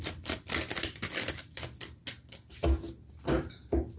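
A tarot deck being shuffled by hand: a quick run of card flicks and clicks for about two seconds, then a few louder thumps near the end.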